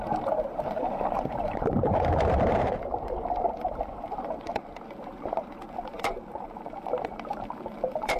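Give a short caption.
Underwater ambience: muffled rushing water with many scattered sharp clicks.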